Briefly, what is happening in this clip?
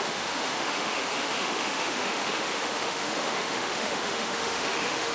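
Rushing river rapids: a steady, even rush of whitewater over boulders.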